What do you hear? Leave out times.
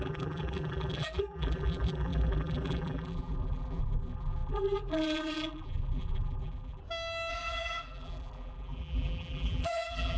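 A string of train horn blasts from diesel locomotives, cut together from several clips.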